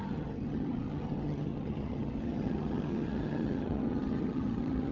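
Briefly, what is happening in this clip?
Motorcycle engine running hard as the bike accelerates from about 60 to 90 km/h, its pitch slowly climbing, with wind rushing over the onboard camera microphone.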